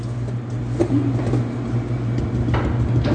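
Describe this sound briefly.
Rubber spatula scraping through egg yolk batter and against a stainless steel mixing bowl.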